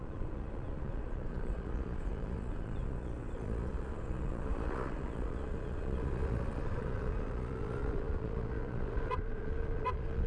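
Motor scooter ridden in highway traffic: a steady rumble of engine and road noise, with a steady drone coming in over the second half. Two short horn beeps sound near the end, ahead of an overtake.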